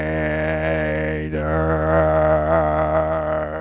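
Time-stretched sample playing from the Reason NN-XT sampler: a sustained, voice-like drone held on one low pitch. Its vowel colour shifts about one and a half seconds in, and it cuts off abruptly near the end.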